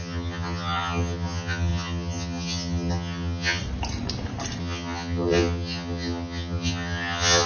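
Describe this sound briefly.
Close-up eating sounds: chopsticks clicking and scraping on a plate and a metal bowl while picking at braised fish, with chewing and lip smacks between them, in irregular clicks.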